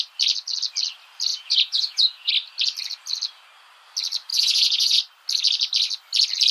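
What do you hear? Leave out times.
Birds chirping.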